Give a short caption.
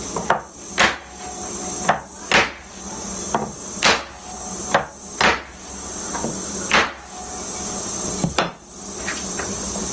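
Sharp knocks of a tool on wood, about nine at uneven intervals, as a clamped guitar body is worked on. A faint steady hum runs underneath.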